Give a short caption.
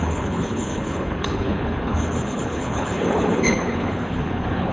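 Chalk writing on a blackboard: scratchy strokes in three runs with short pauses between.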